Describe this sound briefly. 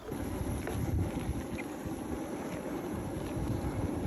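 Ground venison and chopped onions cooking in a large aluminium pot over an outdoor burner turned up high: a steady low rumble with a few sharp knocks of utensils against the pot.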